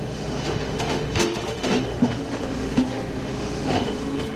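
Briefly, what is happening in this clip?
Hydraulic excavator's diesel engine running steadily under load while its bucket scrapes and pushes dry, stony soil, with scattered knocks and clatters from the bucket and loose clods.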